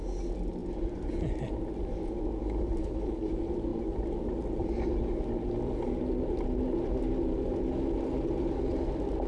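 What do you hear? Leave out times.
Bicycle riding noise: a steady rumble of tyres and wind on the microphone, with scattered knocks and rattles.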